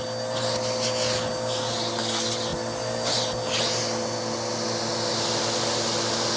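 Red Bissell CleanView upright vacuum running over carpet with a steady motor hum and airflow rush. A few brief crackles about halfway through. The sound cuts off abruptly at the end.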